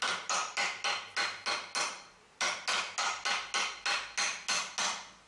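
Hammer tapping a metal output flange onto the splined output shaft of a Mercedes 722.3 automatic transmission to seat it. Quick, ringing strikes come about four half a second in three runs, with brief pauses a little under two and a half seconds in and again near the end.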